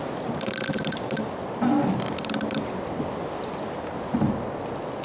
Lithuania, Utena, creaking tree
its always fascinatint to listen to creaking trees
9 March 2011